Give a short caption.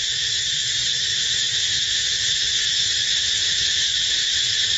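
Steady, high-pitched chirring of an insect chorus.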